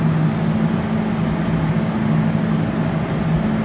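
Steady low mechanical hum with an even hiss, unchanging throughout.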